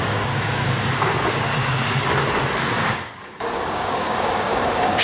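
City street traffic with a steady low hum, then, after a cut about three and a half seconds in, a Hiroden 800-series streetcar rolling across an intersection on its rails, with a loud burst of hiss near the end.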